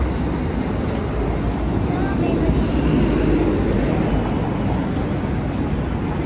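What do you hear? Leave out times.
Busy city street ambience: steady road traffic rumbling past, with indistinct voices of passing pedestrians.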